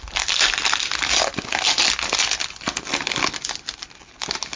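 Foil Pokémon booster pack wrapper crinkling loudly as it is handled and torn open, dipping briefly about four seconds in before the crackling resumes.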